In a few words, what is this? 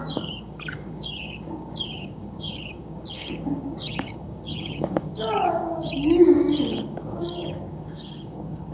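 budgie chicks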